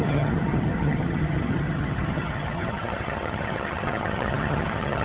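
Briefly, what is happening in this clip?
Outdoor background noise.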